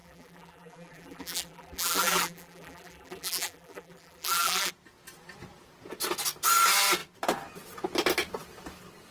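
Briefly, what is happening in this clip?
A cordless drill runs in short bursts, boring dowel holes into a timber frame. A run of sharp knocks follows.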